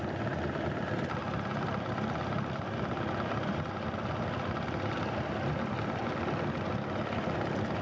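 Small fishing boat's motor running steadily while the boat is underway.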